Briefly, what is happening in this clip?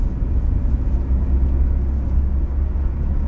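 Car driving on the highway, heard from inside the cabin: a steady low rumble of engine and road noise.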